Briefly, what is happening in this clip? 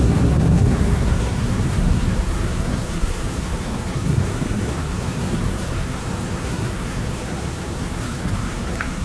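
Thunderstorm ambience.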